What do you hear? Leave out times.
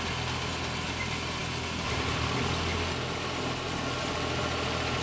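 Old Massey Ferguson tractor engine running steadily under load while pulling a reaper-binder through standing wheat.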